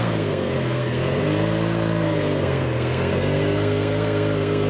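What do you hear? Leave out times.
Side-by-side UTV engine revving up and down over and over.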